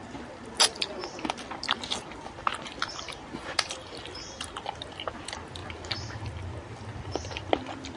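Close-miked chewing of a mouthful of fish head curry, with frequent sharp mouth clicks. A low steady hum joins in about six seconds in.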